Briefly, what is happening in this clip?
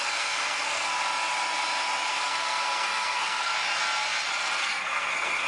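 Homemade multi-blade circular sawmill running and ripping a log lengthwise: the steady loud whine of the spinning saw blades mixed with the noise of cutting wood.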